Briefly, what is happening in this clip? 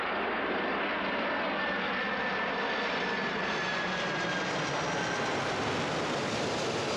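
Four-engined Boeing 747 freighter on final approach with its landing gear down, passing low overhead: steady loud jet engine noise with a high whine that slowly falls in pitch.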